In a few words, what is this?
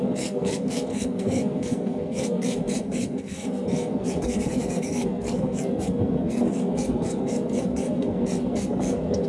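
wire brush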